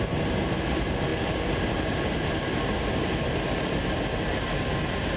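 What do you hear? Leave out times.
Paris Metro MP05 rubber-tyred train running at speed through a tunnel, heard from the driver's cab: a steady, dense rolling noise with a faint steady whine.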